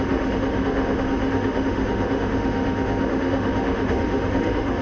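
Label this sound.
train horn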